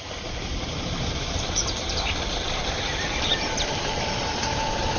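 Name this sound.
running water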